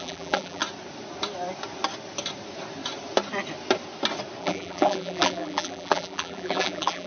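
Metal spatula scraping and clanking against a wide, shallow metal pan while stir-frying noodles and vegetables, irregular sharp clanks about two or three a second over steady sizzling.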